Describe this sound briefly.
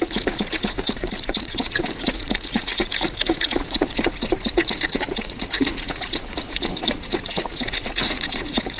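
Goat kids sucking milk from bottle teats: a fast, steady run of faint wet sucking clicks.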